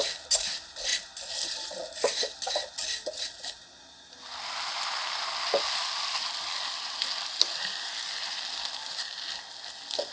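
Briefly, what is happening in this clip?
A quick run of sharp kitchen taps and clicks.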